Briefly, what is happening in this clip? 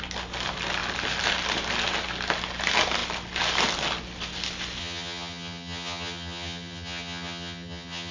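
Plastic wrapping crinkling and rustling continuously as it is pulled off a small vinyl figure by hand.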